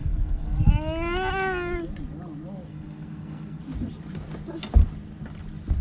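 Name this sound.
voice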